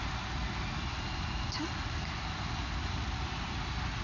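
Steady low background rumble with no clear rhythm or single event, plus a couple of faint, brief sounds about two seconds in.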